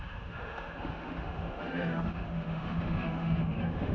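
Water sloshing and wind buffeting a camera held at the water's surface, with a steady low hum joining about halfway through.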